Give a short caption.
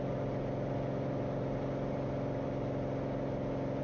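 Cirrus SR20's piston engine and propeller running steadily at climb power, heard close up from outside the cabin.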